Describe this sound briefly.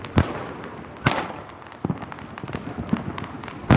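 Aerial fireworks going off: an irregular series of sharp bangs and crackles.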